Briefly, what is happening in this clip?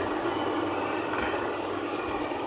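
Steady rushing background noise with scattered light clicks and knocks as the plastic halves and drum of a laser toner cartridge are handled.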